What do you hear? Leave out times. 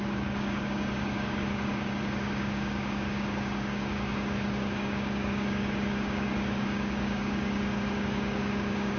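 Front-load garbage truck's diesel engine revving up and held at a steady raised speed while the truck stands still, as when it drives the hydraulics.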